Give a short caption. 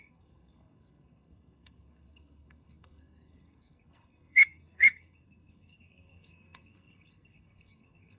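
Yellow-vented bulbul (trucukan) calling.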